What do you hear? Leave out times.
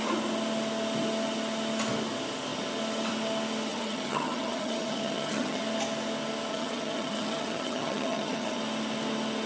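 Hyundai Wia KBN-135 CNC horizontal boring and milling machine running under power: a steady mechanical whir and hum with several tones that shift in pitch at a few points, and a few faint clicks.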